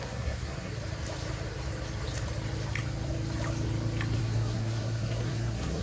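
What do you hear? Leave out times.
A vehicle engine running and drawing nearer.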